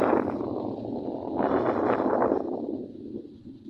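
Gusting wind noise on the microphone of a camera moving along a road, loud at first, dipping briefly, swelling again and then fading away toward the end.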